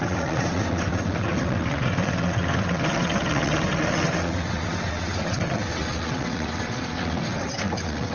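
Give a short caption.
Excavator-mounted vibro ripper shaking against rock with a dense, loud vibrating rattle over the excavator's diesel engine.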